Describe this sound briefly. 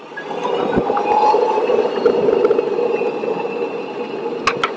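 A hotel shuttle buggy riding along a paved path.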